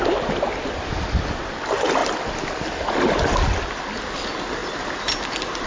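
Shallow river water rushing over a rocky bed, with wind buffeting the microphone in several low gusts during the first four seconds. A few faint clicks come about five seconds in.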